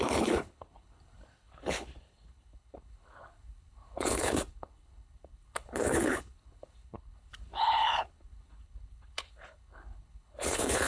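Ramen noodles in a thick melted-cheese broth slurped loudly in short pulls, a handful of times, with quieter wet chewing and clicks between.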